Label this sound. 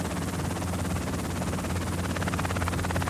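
aircraft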